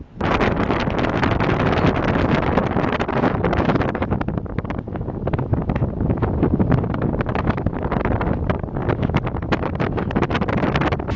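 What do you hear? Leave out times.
Wind noise rushing over the microphone of a camera carried along at cycling speed, steady and loud, broken by two abrupt cuts.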